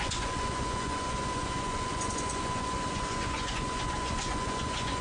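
Computer keyboard being typed on: a few short runs of faint key clicks.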